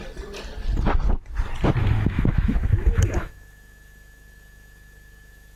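Irregular knocks, bumps and rustling in a meeting room, picked up by an open microphone, cutting off abruptly about three seconds in. After that only a faint steady high whine remains.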